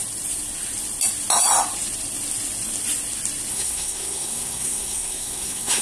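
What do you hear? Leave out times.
Stir-frying in a wok: a spatula scraping and knocking against the pan over a steady sizzle of sauce-coated sausages, fish balls and vegetables.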